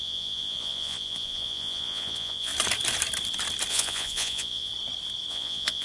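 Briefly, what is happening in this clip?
Crickets chirping in a steady, continuous high trill.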